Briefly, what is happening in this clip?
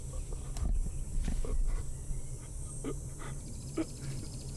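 A wounded young man's pained breathing and groans over a low, steady rumble.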